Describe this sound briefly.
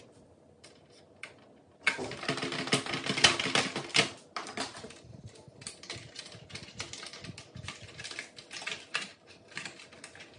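Plastic parts of a Roborock robot vacuum being handled and fitted back into its chassis: irregular clicks, taps and rattles.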